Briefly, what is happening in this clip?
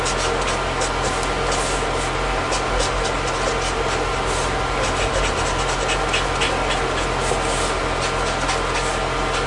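Winsor & Newton Brushmarker alcohol marker stroking across paper: many short, quick scratchy strokes as orange is blended into the fur, over a steady low hum.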